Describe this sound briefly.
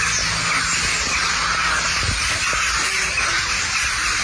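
Large circling flock of corvids calling at once: a dense, continuous chatter of overlapping caws.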